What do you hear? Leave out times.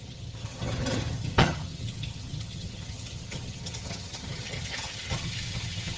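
Butter and garlic sizzling gently in a skillet as the butter melts, with small crackles throughout.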